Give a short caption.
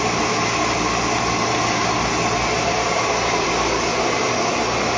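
A steady, even hiss with no change in level.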